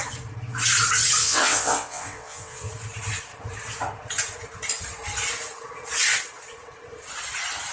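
Kitchen cooking sounds: scattered clicks and clinks of cookware and utensils, with a few short hissing, rushing bursts, over a faint low hum.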